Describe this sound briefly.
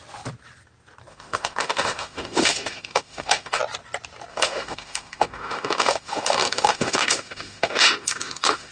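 Clear plastic doll packaging crinkling and crackling as hands pull accessories out of it, in bursts with short quiet gaps.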